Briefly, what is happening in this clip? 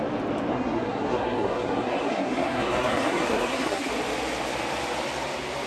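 NASCAR stock cars' V8 engines at racing speed as a pack of cars passes, the engine note rising and falling.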